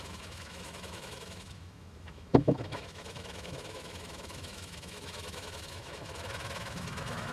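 Hand sanding with 1000-grit paper over Feather Fill G2 primer on a steel truck cab: a steady rubbing hiss. A single sharp knock rings briefly a little after two and a half seconds in.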